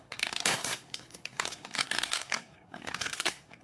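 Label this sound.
plastic bag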